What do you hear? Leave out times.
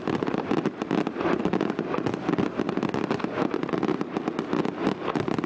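Aerial firework shells bursting in a dense, continuous barrage, countless rapid reports running together without a break.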